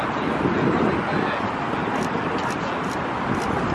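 Steady outdoor rumble and hiss, like wind on the microphone and distant traffic, with muffled voices in the first couple of seconds.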